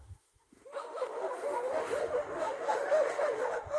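Many dogs barking and yelping together in a dense, continuous chorus, starting about a second in after a brief lull.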